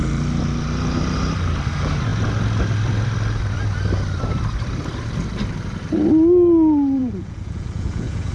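Royal Enfield Interceptor 650's parallel-twin engine running on the move, its note dropping a little under one and a half seconds in. A little over five and a half seconds in, a drawn-out vocal call rises and then falls in pitch for just over a second, louder than the engine.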